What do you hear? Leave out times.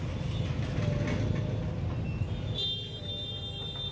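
Heavy diesel engine running steadily.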